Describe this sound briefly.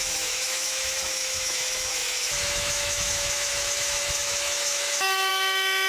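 Handheld electric power tools working purple heart hardwood, one after another: an angle grinder with a sanding disc, a DeWalt trim router, and a random orbital sander.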